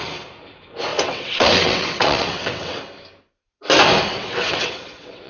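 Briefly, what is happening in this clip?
Irregular metal knocks, clanks and scrapes of a nut driver and parts against a clothes dryer's sheet-metal cabinet and drum, as a screw is worked into line by hand.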